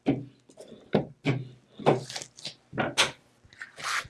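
Brayer roller pressed and rolled back and forth over leather on a Cricut cutting mat, about two rolling strokes a second, to stick the leather down before cutting.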